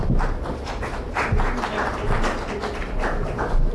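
Scattered clapping from an audience, a patter of separate hand claps that picks up about a second in and thins out near the end.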